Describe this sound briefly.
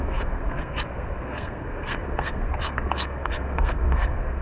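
A long bolo knife shaving a thin bamboo stick into a skewer.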